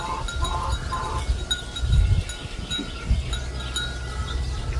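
Wind chimes ringing, several long clear tones overlapping, with a few soft hen clucks in the first second and a low rumble underneath.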